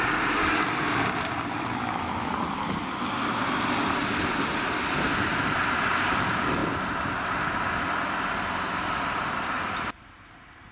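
Emergency doctor's car, a VW Touran, driving past on tarmac: steady tyre and engine noise, with wind on the microphone. The sound drops abruptly about ten seconds in to quieter street background.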